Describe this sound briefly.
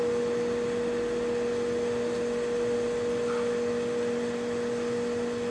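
Steady hum of brewery machinery.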